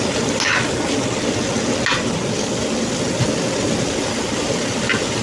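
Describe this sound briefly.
Chicken and string beans stir-frying in a pan: a steady sizzle with sharp clicks and scrapes of the utensil against the pan as the food is tossed.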